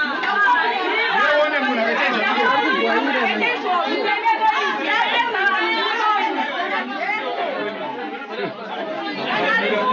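Many people talking at once over one another: a dense crowd chatter.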